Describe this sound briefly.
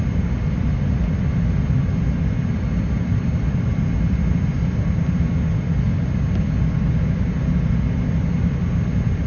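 Steady low rumble inside the cabin of a Boeing 787-8 descending on approach: engine and airflow noise heard from a window seat, with a faint steady high whine on top.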